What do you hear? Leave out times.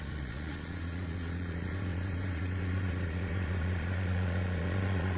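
Commercial lawn mower engines running steadily while cutting grass, the engine pitch dipping and rising slowly a few times.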